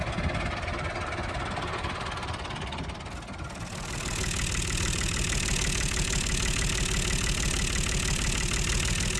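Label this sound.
tractor engine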